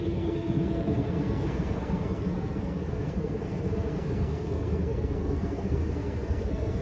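Deep, steady rumbling drone with a few faint held tones above it: an ambient 'space sound' track, electromagnetic signals converted into audible sound.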